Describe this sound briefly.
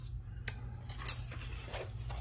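Handling noise from hands sorting the cut-out vinyl rim stickers and cleaning supplies: scattered rustles and small clicks.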